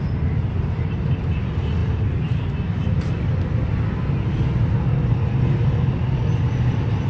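Steady low outdoor rumble with no distinct events, like distant road traffic.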